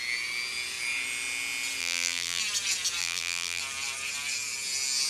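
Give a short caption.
Dremel rotary tool running at high speed with a high whine, its pitch dipping and recovering as the spinning bit is pressed into the edge of a leather holster's belt slot to grind off the sharp edge.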